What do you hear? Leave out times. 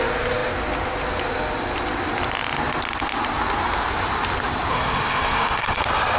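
Fat wood burning in a tin-can rocket stove.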